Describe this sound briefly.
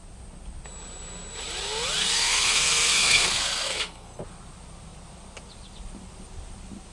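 Aerosol carburetor cleaner sprayed through its straw nozzle onto an outboard's carburetor.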